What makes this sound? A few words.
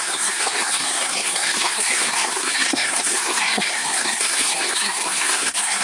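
water spray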